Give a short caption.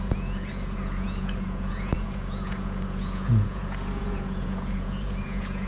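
Small birds chirping and calling repeatedly over a steady low hum.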